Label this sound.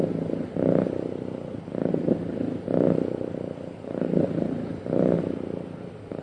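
cat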